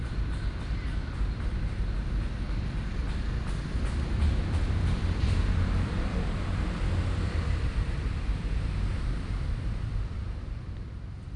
中央公園, Hsinchu City - Early in the park
early morning, in the park, traffic sound, Birds, Binaural recordings, Sony PCM D100+ Soundman OKM II